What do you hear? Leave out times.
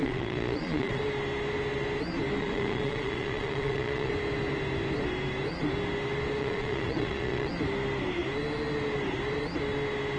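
Quadcopter's electric motors and propellers whining steadily, the pitch dipping and rising briefly again and again as the throttle is worked.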